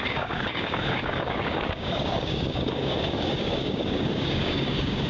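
Wind buffeting the microphone on the deck of a sailboat under sail, with the rush of water along the hull beneath it.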